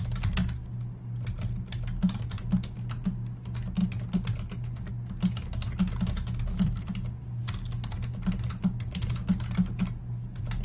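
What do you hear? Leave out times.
Typing on a computer keyboard: bursts of quick key clicks broken by short pauses, over a steady low hum.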